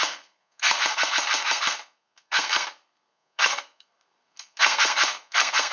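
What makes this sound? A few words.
airsoft gun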